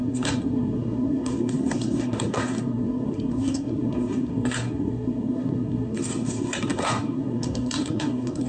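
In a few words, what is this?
flashcards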